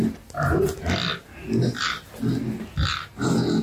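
Pig grunting in a quick series, about two short grunts a second, during mating.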